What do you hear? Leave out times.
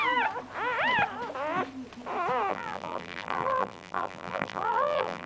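Newborn cocker spaniel puppies squealing and whimpering: many high, wavering cries, often several at once, with only short breaks.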